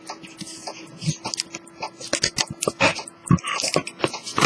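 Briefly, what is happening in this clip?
Handling noise from a handheld camera being moved about and set down on a workbench: faint scattered clicks.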